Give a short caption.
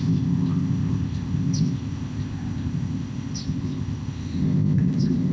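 A steady low motor drone, like an engine running at a constant speed, under a steady high-pitched hiss.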